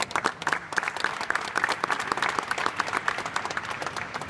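Crowd applauding, with sharp hand claps close by; the clapping dies down near the end.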